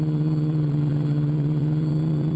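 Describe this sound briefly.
A multicopter's electric motors and propellers buzzing loudly, heard up close from its onboard camera: a steady drone whose pitch wavers slightly as the craft flies.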